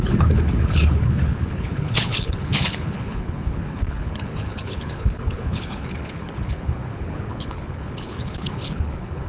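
Irregular scratching, scraping and crackling from squirrels foraging on dry leaves and wood chips close by, with a steady low rumble underneath.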